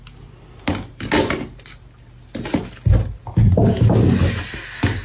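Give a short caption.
Toiletries being packed into a mesh bag.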